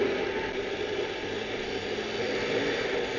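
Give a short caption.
Dirt bike engine running hard at riding speed, heard from on the bike.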